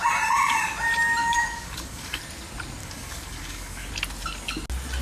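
A rooster crows once near the start, a single pitched call held for about a second and a half.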